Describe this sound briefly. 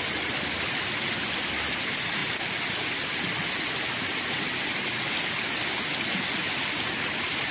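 Shallow river rushing over a stony riffle: a steady hiss of running water.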